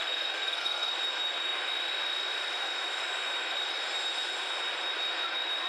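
Kawasaki T-4 jet trainers' turbofan engines running steadily on the ground. It is a loud, even rush with a constant high whine.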